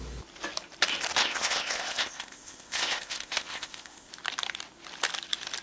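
Baking parchment crinkling and rustling as a sponge cake is turned out of its round pan onto a wire cooling rack. It comes in irregular crackly bursts with a few sharper knocks.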